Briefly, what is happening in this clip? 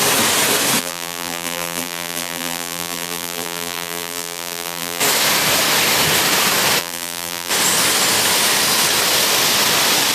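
Steady running noise of an automated motor-stator production line: an even, hiss-like noise with a faint low hum under it and no distinct strokes.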